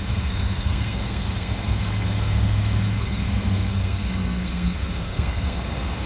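Power awning on an Airstream travel trailer retracting under its electric motor, a steady low hum that eases a little about four and a half seconds in. The awning is being run after new gas rafters were fitted to its arms.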